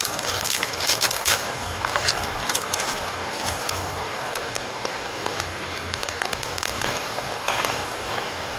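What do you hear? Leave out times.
Newly lit campfire of dry conifer twigs and split kindling crackling.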